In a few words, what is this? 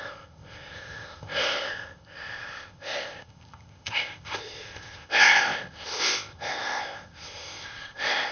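breathing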